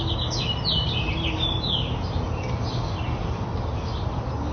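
Songbird chirping: a quick run of short high notes, then a few downward-sliding notes, in the first two seconds, over steady faint outdoor background noise.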